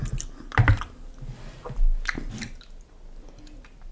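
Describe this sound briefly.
Close-miked chewing of a mouthful of chicken biryani, with irregular wet smacks and bites.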